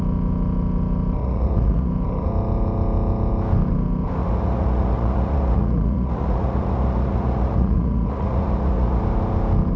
Soundscapes > Urban
This could be some industrial machine, It is recorded from an Urban Exploration situation, no clue what it is. The tags are from wild guesses. will update the description once anyone can identify it